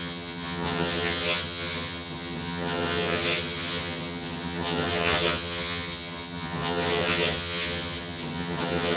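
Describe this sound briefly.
Multihead weigher running with popcorn kernels.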